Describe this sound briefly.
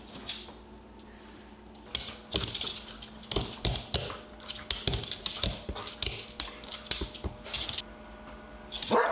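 Welsh corgi eating dry kibble from a bowl: quick, irregular bursts of clicking and rattling as the kibble knocks about in the bowl.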